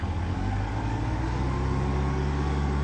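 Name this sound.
forklift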